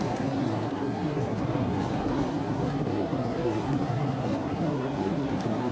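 Steady cabin noise of an airliner in cruise flight: the even, deep rush of engines and airflow as heard from inside the cabin.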